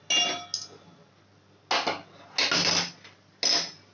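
Metal ladle scraping and clinking in an aluminium kadhai of chhole gravy, four short strokes with two sharp clicks about three seconds in.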